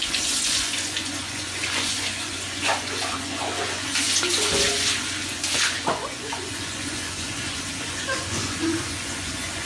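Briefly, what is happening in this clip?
Water from a hose spraying onto a wet Siberian husky's coat and splashing on the concrete floor as the dog is rinsed.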